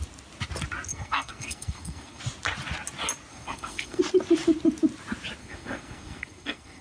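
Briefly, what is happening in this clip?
Siberian husky puppy and adult Siberian husky play-wrestling on carpet: quiet scuffling, mouthing and panting sounds.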